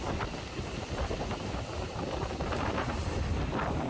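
Strong wind buffeting the microphone over rough surf breaking on the shore and around a swamped boat, with a few splashes. The sound cuts out for an instant just after the start.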